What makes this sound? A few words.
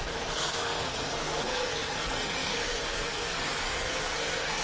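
shovel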